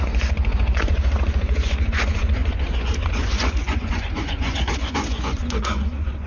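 Long-coated German Shepherd puppy panting steadily, with a few short clicks in the middle.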